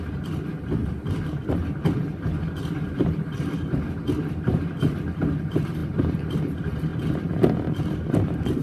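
Indoor exercise bike being pedalled: a steady mechanical hum with frequent small clicks and knocks.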